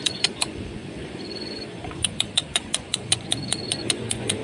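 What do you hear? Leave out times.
Animal calls.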